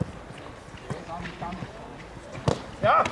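Football players shouting on an open pitch, with a few dull thuds of the ball being kicked. The sharpest kick comes just under two and a half seconds in, followed at once by a loud shout.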